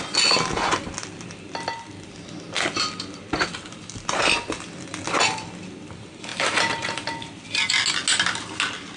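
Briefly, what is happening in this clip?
Aerosol spray-paint cans clinking and knocking as they are handled.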